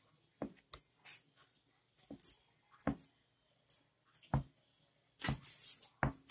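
Irregular soft knocks and thumps of fingers pinching pie-crust dough along the rim of a metal sheet pan, with a brief scuffle of handling a little after five seconds.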